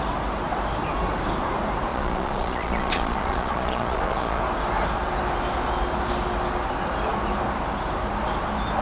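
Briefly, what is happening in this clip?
Outdoor ambience.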